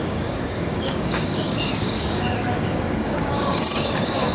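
Insects buzzing steadily on one high note, stronger from about three seconds in, over a faint outdoor hiss with a distant crowd murmur; a brief high chirp sounds near the end.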